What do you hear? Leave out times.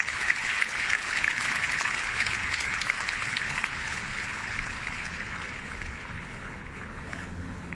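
An audience clapping.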